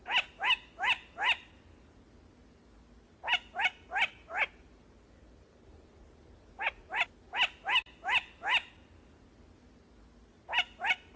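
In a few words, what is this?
crane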